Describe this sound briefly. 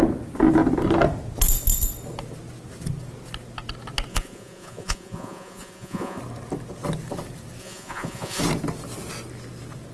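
Small clicks, taps and rattles of screws, a Torx screwdriver and a plastic tailgate handle bezel being handled as the screws are started.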